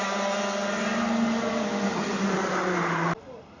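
A racing kart's two-stroke engine running hard, its pitch rising a little and then falling away as the kart passes. It cuts off suddenly shortly before the end.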